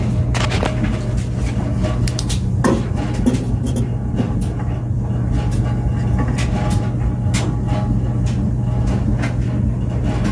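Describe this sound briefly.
Scattered metallic clinks and knocks as the steel burners of a gas furnace's burner assembly are handled and taken out, over a steady low hum.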